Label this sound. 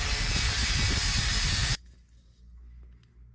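angle grinder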